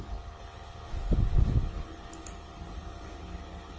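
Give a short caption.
Steady background hum like a fan running close to the microphone, with a few faint computer-mouse clicks.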